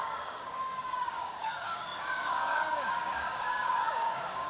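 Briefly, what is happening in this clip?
Crowd of spectators calling out and cheering, many voices overlapping and echoing in an indoor pool hall.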